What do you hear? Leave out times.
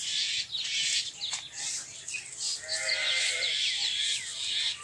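Livestock bleating.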